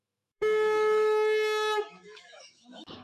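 A conch shell (shankha) blown in one steady held note. It starts suddenly a little under half a second in and lasts about a second and a half, followed by fainter background noise.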